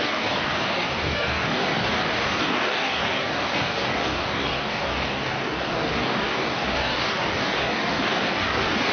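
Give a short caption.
Swollen Chenab river in flood, its fast, turbulent water rushing past the bank in a steady, loud wash of noise.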